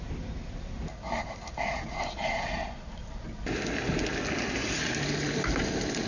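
Food sizzling inside a closed hot-sandwich maker pan on a small stove, a steady hiss that starts about halfway in, with a sharp click near the end.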